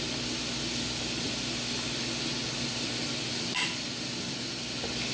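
A metal spoon clinks once against a glass baking dish about three and a half seconds in while spreading cream of mushroom soup, over a steady hiss.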